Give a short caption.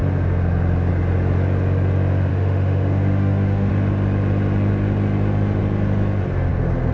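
ATV engine running while riding a trail, its pitch stepping up and down with the throttle.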